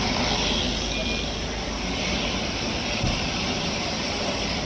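Steady background noise of a large workshop, with one sharp click about three seconds in.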